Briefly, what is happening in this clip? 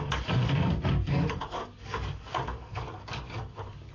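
Rustling, scraping and irregular knocks from hand work inside a stud wall: rock wool insulation being pushed aside and a flexible conduit rubbing against the OSB board and metal studs.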